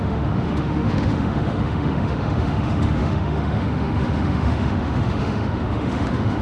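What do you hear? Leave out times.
Motorhome driving at road speed on an asphalt road: steady low road noise from the tyres and engine.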